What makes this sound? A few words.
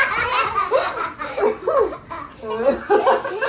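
voice and laughter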